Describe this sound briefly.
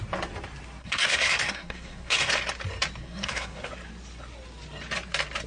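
Dry granola clusters rustling and clattering as they are poured from a bowl onto parchment paper and spread with a silicone spatula, with the paper crinkling.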